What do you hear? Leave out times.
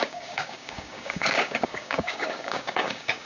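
Small cardboard microphone box being opened by hand: scattered taps, scrapes and rustles of the cardboard and its packaging.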